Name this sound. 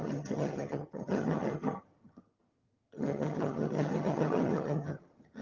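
hand saw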